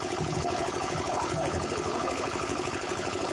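A small engine running steadily with a fast, even pulsing.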